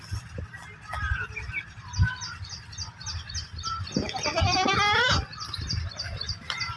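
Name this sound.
goat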